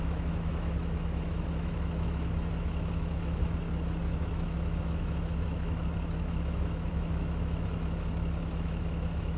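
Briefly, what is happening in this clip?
Bus terminal ambience dominated by a bus's engine idling: a steady low hum and rumble.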